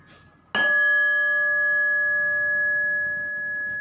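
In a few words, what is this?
bell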